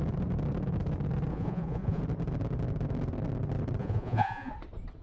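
Roar of a Saturn V rocket launch from the Apollo 11 broadcast audio: a steady, dense rumble with crackle. About four and a half seconds in it cuts away, with a short tone, and the level falls off.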